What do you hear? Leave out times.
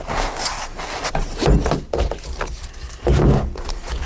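Gear being handled on a pickup's ribbed plastic bed liner: a handgun and hard plastic holster on a chest rig clicking, scraping and knocking. There are several sharp clicks.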